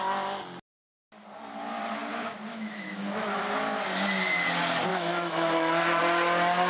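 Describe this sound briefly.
Rally car engine revving hard, the pitch climbing through the gears and dropping off for braking and corners, with short high tyre squeals. The sound cuts off abruptly a few times, with two brief silences.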